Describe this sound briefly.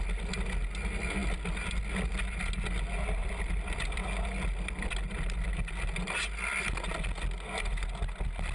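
Continuous rumble and rattle of a downhill mountain bike rolling fast over a dirt trail: knobby tyres on dirt and the frame and fork shaking over bumps, picked up by a camera mounted low on the bike.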